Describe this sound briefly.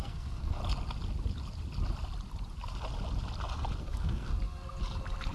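Steady low rumble of wind on the microphone and water moving around an open boat.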